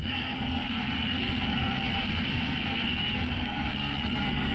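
Motorcycle engine running steadily under road and wind noise, as heard from a camera mounted on a moving motorcycle.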